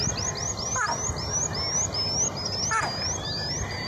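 Pen-cap whistle blown to imitate a teetar (francolin) call: a run of short high whistles, each rising in pitch, quick at first and then slowing into longer upswept notes. Twice a louder, short call falls in pitch.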